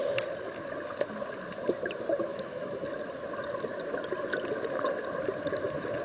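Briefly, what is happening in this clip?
Scuba regulator breathing heard underwater: several loud bursts of exhaled bubbles gurgling up, with fainter hissing inhalations between, over a steady watery hiss.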